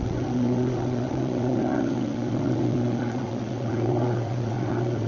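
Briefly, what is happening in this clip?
Kayak paddle strokes splashing and dripping water.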